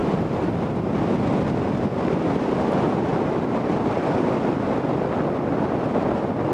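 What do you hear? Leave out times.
Steady wind noise rushing over the microphone.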